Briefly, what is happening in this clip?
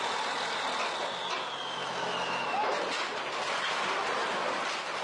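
Crawler bulldozer working on a steel ramp: its steel tracks clank and clatter over the engine.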